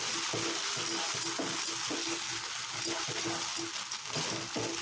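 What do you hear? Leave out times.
Spice paste sizzling in a nonstick frying pan as curd is stirred into it with a spatula, with many short scraping knocks of the spatula against the pan.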